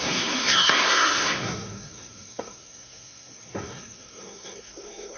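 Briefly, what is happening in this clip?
Power drill driving screws through a metal wall panel into the wooden frame.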